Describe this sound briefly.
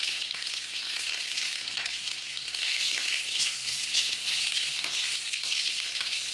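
Mustard seeds frying in hot coconut oil in a small iron pan.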